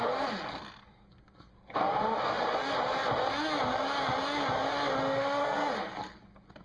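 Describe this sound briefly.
Corded electric immersion blender puréeing chopped onion with olive oil into an emulsion in a tall plastic cup.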